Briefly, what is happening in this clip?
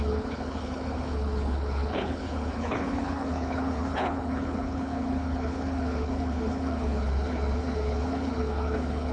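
Excavator's diesel engine running steadily, its note wavering a little, with four sharp knocks.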